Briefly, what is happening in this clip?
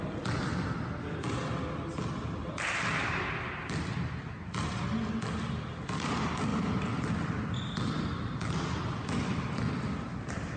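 Basketball bouncing on a gymnasium floor during play, irregular thuds as it is dribbled and passed, with brief shoe squeaks and players' voices ringing in the large hall.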